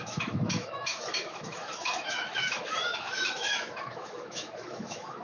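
Kitchen utensils and plastic molds clicking and clinking as they are handled, with a short run of high squeaky tones around the middle.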